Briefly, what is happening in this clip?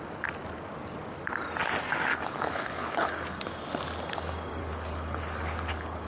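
Footsteps and rustling on dry twigs and leaf litter.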